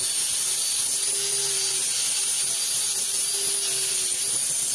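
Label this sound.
welder, angle grinder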